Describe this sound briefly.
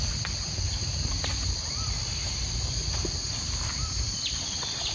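Steady, fairly quiet insect chorus, a continuous high drone, over a low rumble, with a few faint clicks.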